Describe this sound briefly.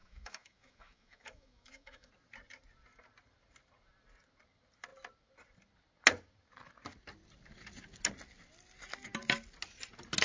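Scattered sharp knocks and clinks of things being handled, irregular, with a few much louder knocks.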